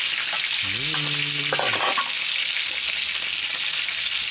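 A steady, loud hiss like frying, unchanged throughout, with a short hummed voice about a second in.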